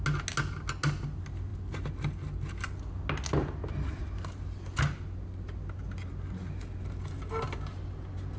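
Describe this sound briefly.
Screwdriver taking the small screws out of the back of a round LED ceiling panel light: scattered light clicks and scrapes of the tool, screws and plastic housing.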